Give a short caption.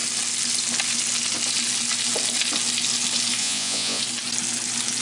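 Trout fillets frying in oil in a pan: a steady sizzle with a few faint spits, over a low steady hum.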